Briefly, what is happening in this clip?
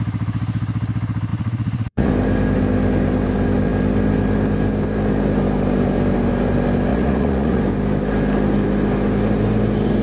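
Snowmobile engine running at a steady speed, heard from on board the moving machine.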